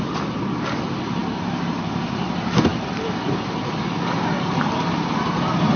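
School bus engines idling with a steady low rumble. Footsteps crunch on hail-covered pavement about twice a second near the start, and a single sharp knock comes about two and a half seconds in.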